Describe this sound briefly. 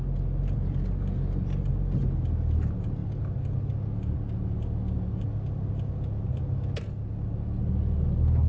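Car driving along a road, heard from inside the cabin.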